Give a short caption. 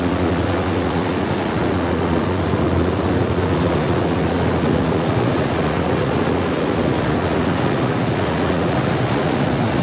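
Perkins diesel engine of an FG Wilson generator set running steadily at constant speed: a low, even drone.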